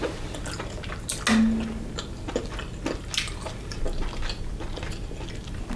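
A person chewing a mouthful of creamy shrimp and crab Alfredo pasta close to the microphone: soft, wet chewing with scattered mouth clicks, the loudest about a second in.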